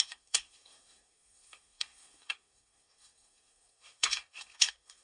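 Sharp metal clicks and clacks as the parts of a Romanian Draco AK-pattern pistol are fitted back together by hand during reassembly: a few at the start, two around the middle, and a quick cluster near the end.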